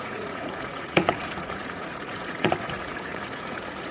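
Tomato fish stew simmering in a pan: a steady bubbling hiss with three sharp pops about a second and a half apart.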